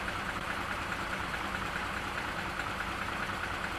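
Truck engine running steadily, a low rumble with an even, rapid pulse.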